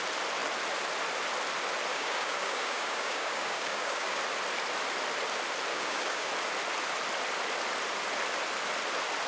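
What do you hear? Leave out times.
Shallow alpine stream running over rocks and cobbles: a steady, unbroken rush of water.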